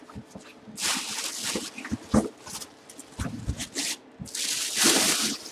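Clear plastic bag and cardboard box being handled as a full-size football helmet is unpacked: rustling and crinkling in bursts, loudest about half a second in and again near the end, with small knocks and scrapes between.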